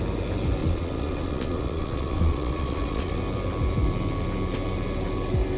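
Shoe finishing machine running with a steady motor hum while its abrasive wheel roughs up a new leather sole, with a few short scuffs as the leather is pressed against the wheel.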